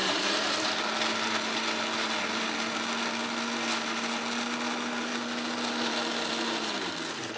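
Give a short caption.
Electric mixer grinder's small steel jar grinding peeled garlic. A short pulse comes first.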